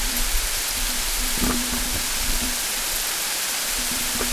Sound effects > Natural elements and explosions
I recorded this sound with a Roland mic. There was hail outside, and I safely recorded it under an overhang, before it stopped, which you can hear in the audio.
California, Hail, Night, Rain, Santa-Cruz, Storm, Weather